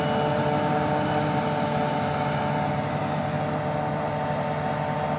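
Self-propelled forage harvester and tractor running steadily in the field, a constant mechanical drone with several held tones over a low rumble.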